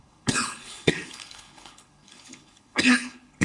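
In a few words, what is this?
cough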